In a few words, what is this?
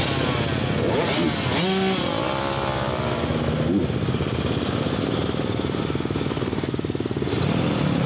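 dirt bike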